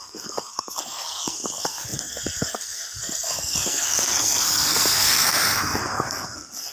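A car driving past on a slushy, snow-covered road: tyre hiss and slush spray swell over about four seconds and fade near the end. Footsteps crunching in snow tick along underneath.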